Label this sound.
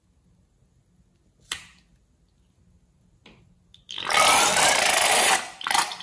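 balloon squirt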